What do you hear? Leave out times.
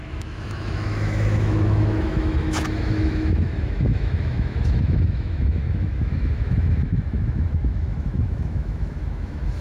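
Wind buffeting the microphone outdoors.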